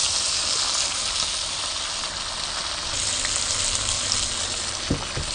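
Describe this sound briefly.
Bacon frying in a pan on a camp stove: a steady sizzle with a few small pops.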